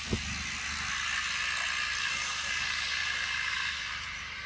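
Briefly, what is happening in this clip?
Steady high hiss of outdoor background noise.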